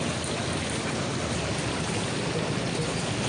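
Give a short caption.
Steady, even outdoor hiss at the pond's edge.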